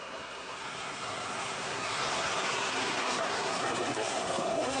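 Steady rushing noise of an indoor swimming-pool hall, growing louder over the first few seconds, joined about three and a half seconds in by a steady hum of several tones.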